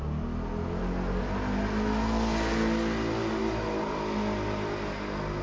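A motor vehicle passing close by with its engine running, growing louder to a peak about halfway through and then easing off slightly.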